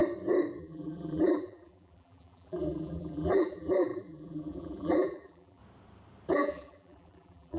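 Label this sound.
dog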